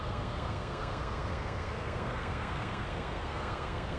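Wind buffeting the microphone over surf washing in, with a faint wavering whine from a spinning reel being cranked fast to retrieve a hooked fish. The whine is clearest in the first couple of seconds.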